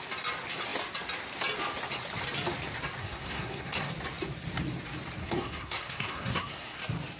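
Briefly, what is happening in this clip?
Rain falling steadily, with many irregular sharp ticks and taps of drops striking hard surfaces.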